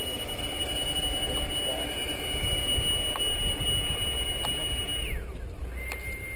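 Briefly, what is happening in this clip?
Electric ducted fan of a Parkzone Habu RC jet, fitted with a Change Sun 10-blade rotor, running at high power: a steady high-pitched whine.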